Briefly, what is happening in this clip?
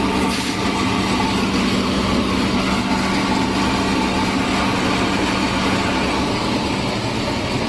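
Electric flour mill running steadily with a loud, constant hum and drone while grinding dry corn into meal.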